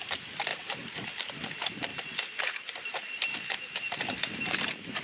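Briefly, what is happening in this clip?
Hooves of a pair of draft horses clip-clopping at a walk on a hard towpath as they tow a barge, a steady run of irregular sharp hoof strikes.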